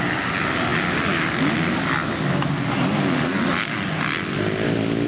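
Motocross bikes racing on the track, their engines revving up and down again and again as the riders work through the course.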